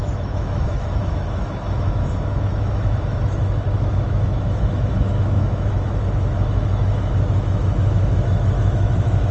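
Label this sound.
diesel locomotive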